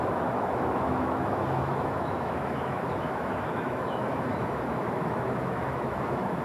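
Steady outdoor background rumble, with a few faint high chirps, like distant birds, between about two and a half and four seconds in.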